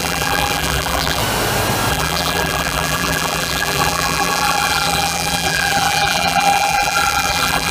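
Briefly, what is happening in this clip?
Cheerson CX-10D nano quadcopter's tiny coreless motors and propellers whining: a thin, high tone with overtones that wavers in pitch as the throttle changes. It is faint and fades as the quad moves away.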